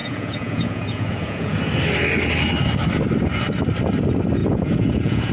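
Road traffic passing, a motorcycle among it, as a steady low rumble that grows louder about one and a half seconds in. Four short high chirps come in quick succession early, and two more near the end.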